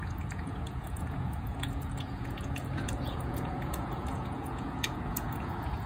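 A cat chewing wet food from a plate, with irregular small wet clicks and smacks of its mouth.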